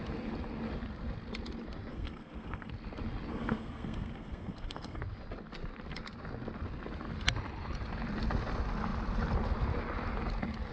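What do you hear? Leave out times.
Mountain bike ride on dirt singletrack: wind buffeting the microphone and tyres rolling over dirt, with many scattered sharp clicks and rattles from the bike.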